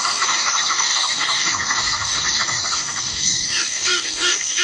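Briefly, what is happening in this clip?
Nature chorus of wild animal calls: a steady high trilling of insects throughout.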